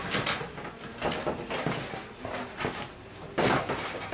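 Large cardboard tri-fold display board being handled: rustling and scraping of stiff cardboard broken by a few sudden knocks, the loudest near the end as the board is brought down and moved aside.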